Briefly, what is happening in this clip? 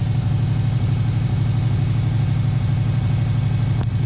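A 2005 Subaru WRX STI's turbocharged flat-four engine running, which has a cylinder-3 misfire and low compression in that cylinder.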